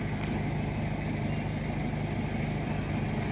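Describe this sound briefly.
A motor vehicle engine idling: a steady low hum with no change in pitch.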